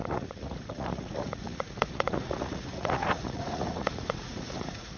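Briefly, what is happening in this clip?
Wind rushing over an action camera's microphone during a downhill ski run, mixed with the hiss and scrape of edges over packed snow. The loudness swells and falls throughout.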